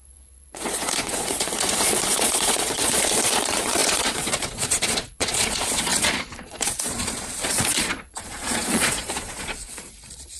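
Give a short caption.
Cardboard parcel being unpacked by hand.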